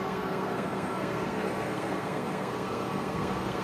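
Steady noise of a building's dryer exhaust fan: an even rush of air with a low hum under it.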